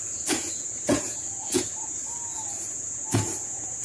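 Long wooden pestle pounding dried onion seed heads in a wooden mortar to thresh out the seeds: about six dull thuds, a little over half a second apart, with a pause of about a second and a half in the middle. A steady high buzz runs underneath.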